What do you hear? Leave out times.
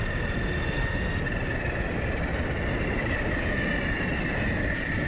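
Arrma Kraton 6S RC car at speed, heard from its onboard camera: the motor and drivetrain whine steadily over a heavy rush of wind and road noise.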